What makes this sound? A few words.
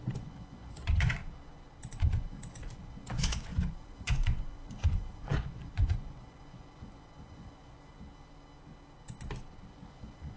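computer keyboard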